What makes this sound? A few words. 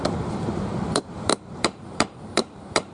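hammer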